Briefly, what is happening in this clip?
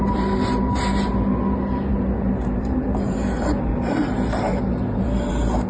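A drafting compass's pencil lead scratching across a wooden disc as circles are drawn, in several short strokes over a steady low hum.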